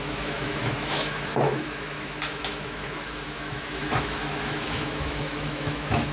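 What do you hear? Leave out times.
Scattered knocks and clinks of metal parts and screws being handled while a hi-fi unit's metal chassis is dismantled.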